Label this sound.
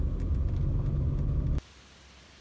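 car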